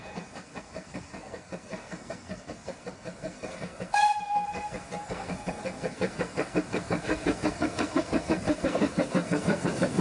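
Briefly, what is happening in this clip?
Vale of Rheidol Railway narrow-gauge steam locomotive, a 2-6-2 tank engine, pulling away.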